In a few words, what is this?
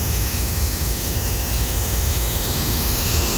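spray paint can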